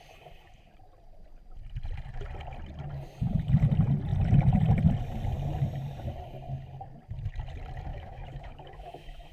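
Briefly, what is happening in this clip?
Scuba diver breathing through a regulator underwater: bubbly exhalations with a low rumble and hiss alternate with quieter inhalations in slow repeating cycles.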